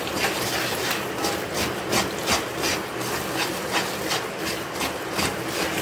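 Wooden spatula stirring and scraping thick, frothy Mysore pak mixture of gram flour, sugar and oil around a pan, in repeated irregular scrapes. The mixture is curling up, nearly at the stage to pour it out.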